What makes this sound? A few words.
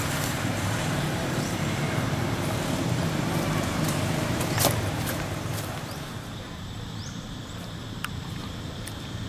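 motorbike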